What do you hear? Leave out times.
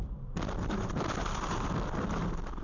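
Dashcam recording of a car crash: low road and engine rumble inside a car.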